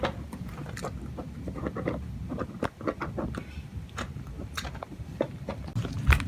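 A puppy chewing and tugging at gift wrapping paper: irregular crinkles and small clicks.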